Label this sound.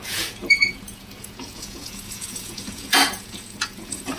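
sandwich toaster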